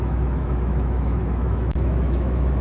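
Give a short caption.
Steady cabin noise of a Boeing 737 MAX 8 in cruise: a deep rumble under an even rush of airflow, with a few faint clicks.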